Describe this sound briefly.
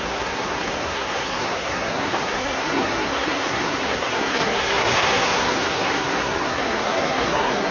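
Steady rushing outdoor noise.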